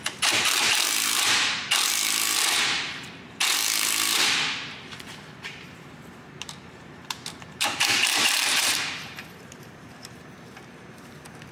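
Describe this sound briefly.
A ratcheting wrench clicking in short runs as it turns the bolt of a bushing press tool.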